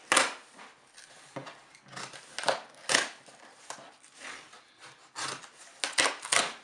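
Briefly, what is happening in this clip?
Cardboard shipping box being handled and opened: an irregular series of sharp scrapes, rips and knocks of cardboard and packing tape.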